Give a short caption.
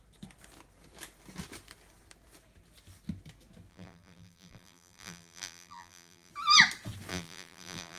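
Young Entlebucher Mountain Dog puppies whimpering and squeaking.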